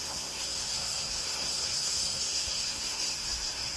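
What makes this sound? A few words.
insects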